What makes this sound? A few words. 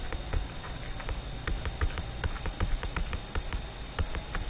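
stylus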